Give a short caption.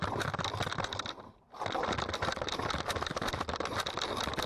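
A cheap Chinese 50cc two-stroke scooter engine being cranked over in three long attempts, with short pauses between them. It does not catch: the engine has stalled and won't restart.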